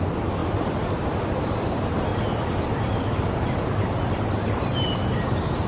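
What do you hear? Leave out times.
A bird chorus: many short, high calls repeated rapidly in bursts over a steady outdoor background hiss.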